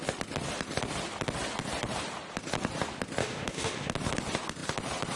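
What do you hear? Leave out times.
A Hermes 196-shot compound firework cake firing a continuous barrage.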